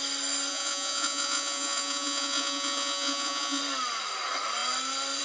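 Countertop blender motor running at a steady high whine while it blends oranges. About three and a half seconds in it bogs down under the load, the pitch sagging for about a second, then picks back up to speed.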